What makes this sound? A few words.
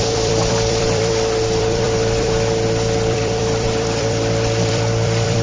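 boat motor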